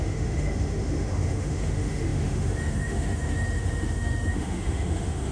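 Koi pond water running steadily, a constant even rush.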